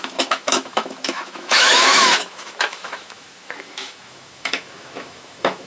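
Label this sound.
electric screwdriver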